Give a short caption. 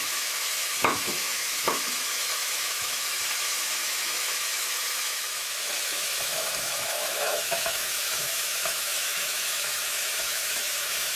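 Chopped vegetables frying in oil in a stainless steel saucepan.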